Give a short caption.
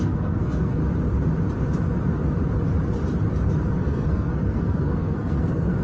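Steady cabin noise of an Airbus A321 airliner in flight: an unbroken low engine and airflow noise, with a few faint light clicks early on.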